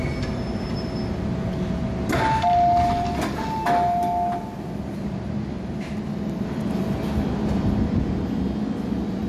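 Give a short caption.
MTR M-Train passenger doors opening at a station stop.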